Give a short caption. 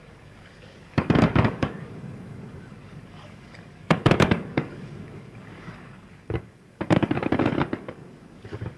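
Fireworks display.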